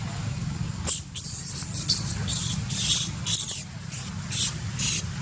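Footsteps swishing through short grass, a run of short hissy rustles at about two a second starting about a second in, over a steady low rumble.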